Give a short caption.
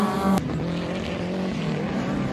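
Subaru Impreza WRX STI rally car's turbocharged flat-four boxer engine driven hard, loud.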